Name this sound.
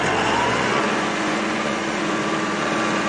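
tractor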